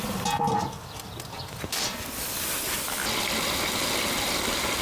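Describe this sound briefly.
Chicken drumsticks and aged kimchi braising in a cast-iron cauldron, the sauce bubbling and hissing.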